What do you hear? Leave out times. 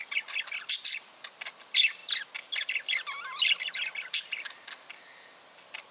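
Budgerigars chattering: a dense, busy run of short sharp chirps and squawks.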